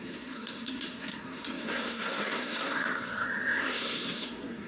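Cooked shellfish being cracked and picked apart by hand, fingers and long nails working at the shell: a run of small clicks, cracks and crunches, then a bite into the meat.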